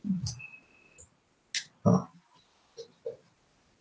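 A few brief, faint grunt-like vocal noises from a person, the loudest about two seconds in, with a short high tone around the first second and a few small clicks in between.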